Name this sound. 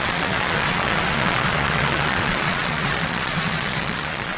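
sound effect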